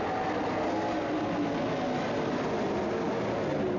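Dirt-track race trucks' engines running hard around the oval, a steady loud drone whose engine notes rise and fall as the trucks pass.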